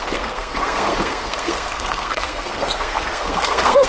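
Shallow stream running over stones, a steady rush of water. Near the end come sharp splashes of hands slapping into the water while grabbing at a fish.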